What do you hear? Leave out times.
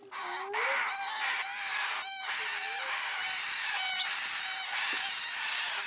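A brood of red-rumped parrot nestlings giving a loud, continuous rasping chorus as they are handled.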